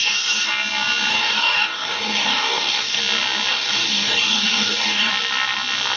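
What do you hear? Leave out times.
AC TIG welding arc from an Eastwood TIG 200 AC/DC welder on thick 6061 aluminum.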